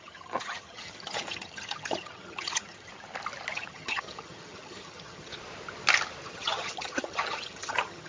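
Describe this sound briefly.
Hands splashing and sloshing in shallow stream water, over a steady trickle of water running among stones.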